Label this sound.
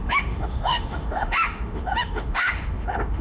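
dog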